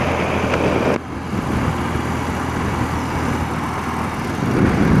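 Wind rushing over a helmet-mounted microphone while riding, with a BMW motorcycle's engine running steadily underneath. The wind noise drops off suddenly about a second in.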